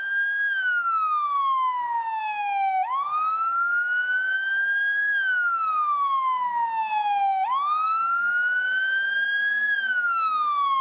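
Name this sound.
fire engine siren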